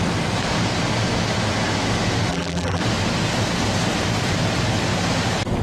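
A steady, even rushing noise that cuts off suddenly near the end, where a low rumble begins.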